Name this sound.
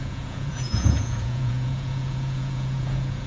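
garbage truck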